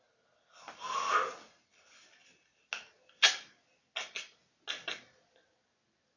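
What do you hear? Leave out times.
Close breath noises from a person.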